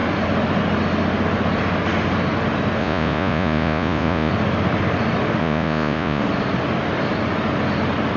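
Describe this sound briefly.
Steady, even rushing noise with a faint low hum underneath, unchanging in level.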